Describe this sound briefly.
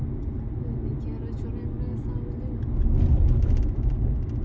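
Interior road noise of a Dacia car cruising at steady speed.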